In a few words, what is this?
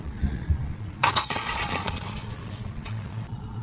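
basket chains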